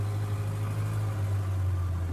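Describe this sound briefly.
Longtail boat's engine running steadily under way.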